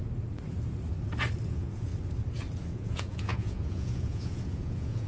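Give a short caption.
Stencil sheet crinkling as it is peeled back and torn from the primed cabinet surface.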